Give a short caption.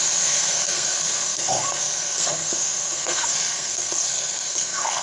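Raw chicken pieces sizzling in a hot wok as they are stirred with a spoon, with occasional sharp clicks of the spoon striking the pan. The sizzle slowly fades.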